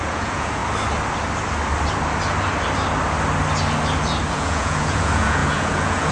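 Steady outdoor background noise: a low rumble of distant traffic under an even hiss, with a few faint high chirps between about a half and four and a half seconds in.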